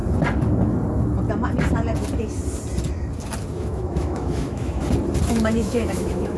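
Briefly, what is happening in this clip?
Polystyrene foam boxes being handled, their lids lifted off and set back: scattered knocks and scrapes.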